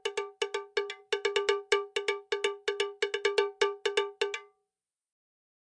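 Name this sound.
struck metal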